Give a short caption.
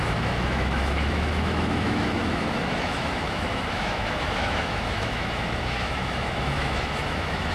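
Container freight train wagons rolling past at speed: steady running noise of steel wheels on the rails with some clatter.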